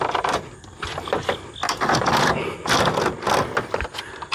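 An uncoated wire puller (fish tape) being drawn through electrical conduit, making a series of rasping scrapes and clicks as it drags.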